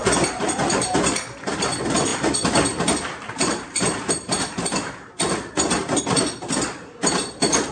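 Toolboxes played as percussion: rapid, rhythmic clattering blows of hammers and hands on the boxes and their folding trays, with a high metallic ring. There are brief breaks about four and a half and six and a half seconds in.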